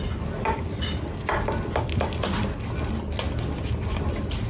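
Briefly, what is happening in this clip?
Metal knife cutting through a baked cheese-topped casserole, clicking and scraping against the bottom of a glass baking dish: scattered clinks.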